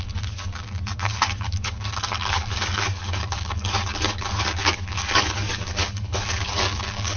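Clear plastic bag crinkling and rustling as hands handle and pull open a packet of diamond painting drill strips. A steady low hum runs underneath.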